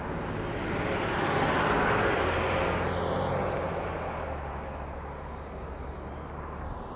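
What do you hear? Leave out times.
City bus passing close by.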